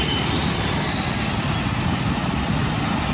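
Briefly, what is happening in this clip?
Wind rushing over the microphone, with road and traffic noise, while riding a two-wheeler through traffic: a loud, steady rush with a deep rumble.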